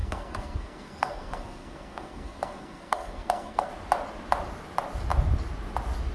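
Chalk writing on a chalkboard: an irregular run of short taps and strokes, about three a second. A low thump comes about four and a half seconds in.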